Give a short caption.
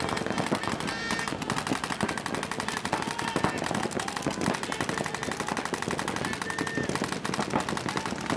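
Paintball markers firing in rapid, near-continuous strings of shots from several players during a match.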